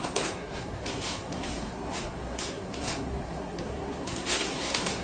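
A steady low hum with irregular light clicks and ticks, a quick cluster of them near the end.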